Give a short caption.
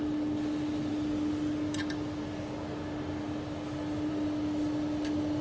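Steady hum of fans or cooling equipment on a laser engraving machine.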